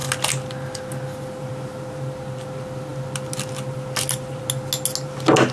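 A few small metallic clicks of a key in an ASSA Ruko 2 padlock as the lock is handled, with one louder knock about five seconds in, over a faint steady hum.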